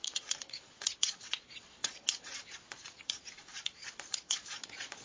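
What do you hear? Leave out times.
Knitting needles clicking and scraping against each other and the yarn in quick, irregular ticks as stitches are knitted.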